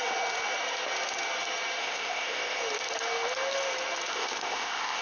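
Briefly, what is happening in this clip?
Scattered small crackles and ticks of loose soil and dry grass as a spade fills in and covers a water-filled hole in the ground.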